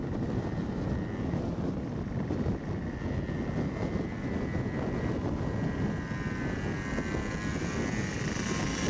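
Steady drone of a moped's small engine under heavy wind rumble on the microphone, riding along at a constant speed.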